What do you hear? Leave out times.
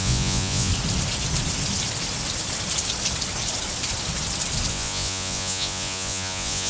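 Steady rain falling, with many sharp ticks of single drops close by over an even hiss.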